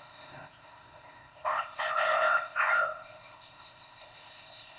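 A rooster crows once, about a second and a half long, in three parts: a short opening note, a long middle note and a short falling end.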